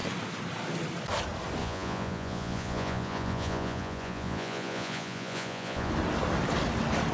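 Seawater lapping against a concrete pier, with wind buffeting the microphone in gusts.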